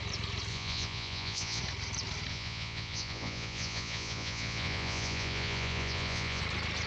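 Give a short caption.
A tractor engine running steadily while driving a boom sprayer through the crop.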